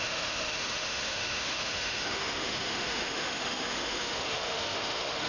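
Steady hiss-like noise with no distinct events; a thin high whine comes in a little over one and a half seconds in.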